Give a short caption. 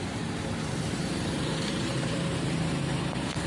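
Road traffic: the steady rumble of cars and a motorcycle driving past.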